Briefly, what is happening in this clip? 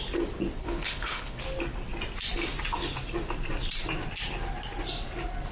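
Close-up chewing of crisp green mango: irregular sharp crunches and wet mouth clicks.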